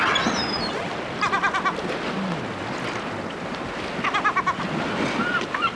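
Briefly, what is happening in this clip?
A goat being milked by hand into a plastic bucket, the milk squirting in with short hisses.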